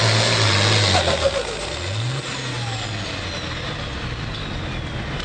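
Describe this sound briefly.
Turbocharged International 1066 pulling tractor's engine under full load, dragging a weight-transfer sled.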